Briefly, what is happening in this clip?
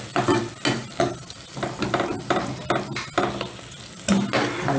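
A steel ladle scraping and knocking against a non-stick kadai as potato masala is stirred and mashed.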